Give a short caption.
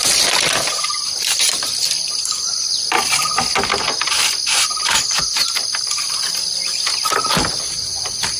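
Bamboo poles and split slats clacking, knocking and rustling as a fence is tied and fitted together by hand, in irregular clatters. A steady high drone of insects runs underneath, with a few short bird chirps.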